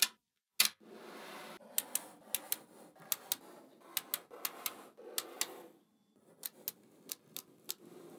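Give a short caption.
Small neodymium magnetic balls clicking as strips and sheets of them are snapped onto and pulled off a layered square of balls. The clicks are sharp and irregular, sometimes in quick runs, with short stretches of rattling in between.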